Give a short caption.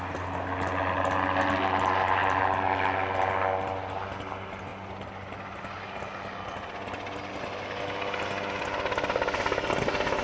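Helicopter flying close overhead with a long sling line hanging beneath it, its rotor and engine making a steady sound with several held tones.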